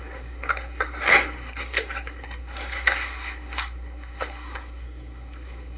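Cardboard and plastic packaging of a sealed trading-card box being opened and handled by hand: one loud sharp snap about a second in, then rustling and a few light clicks and taps.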